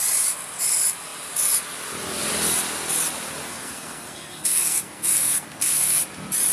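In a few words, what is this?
spray can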